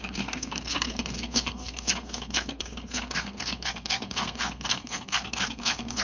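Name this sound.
spray bottle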